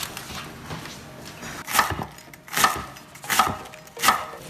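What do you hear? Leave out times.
Chef's knife shredding cabbage on a wooden cutting board.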